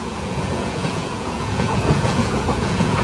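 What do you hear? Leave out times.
Passenger express train running on the rails, heard from on board: steady rumble and clickety-clack of the coaches that swells and eases several times.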